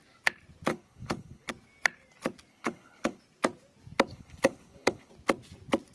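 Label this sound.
mortar and pestle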